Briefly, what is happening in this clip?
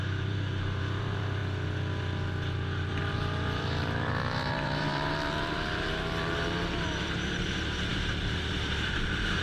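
1988 Ducati Paso 750's V-twin engine running at a steady cruise, with wind rushing over the helmet-mounted microphone.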